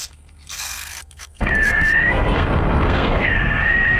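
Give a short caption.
Airflow rushing over a camera mounted on a Bird of Time sailplane in flight, with a wavering whistle that bends up and down and breaks off a few times.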